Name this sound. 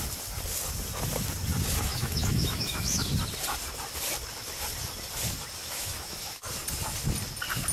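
footsteps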